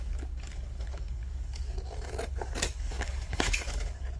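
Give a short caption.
Scissors cutting through kraft paper glued to the back of an index card, trimming the overhang: a string of quiet snips with paper rustling as the card is turned.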